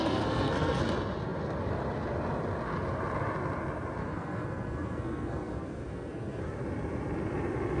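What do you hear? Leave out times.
Aircraft passing overhead.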